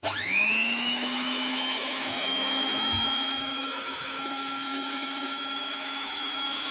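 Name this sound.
hand mixer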